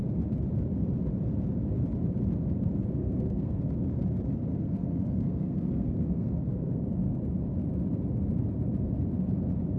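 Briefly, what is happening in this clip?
Airbus A321 jet engines running at takeoff thrust during the takeoff roll, heard from inside the passenger cabin as a loud, steady, deep roar.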